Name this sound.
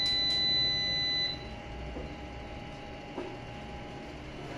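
inverter buzzer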